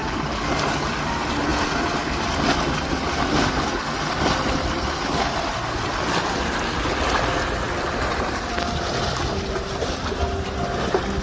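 Farm irrigation pump outlet discharging a strong flow of water into a concrete channel: a steady, unbroken rush of gushing water.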